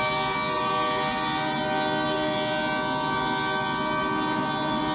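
Diesel locomotive air horn blaring without a break, a steady chord of several notes held throughout, over a low rumble.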